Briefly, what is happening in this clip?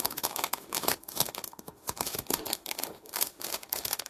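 Cellophane wrap on a perfume box crinkling and tearing as fingers peel it off, in dense, irregular crackles.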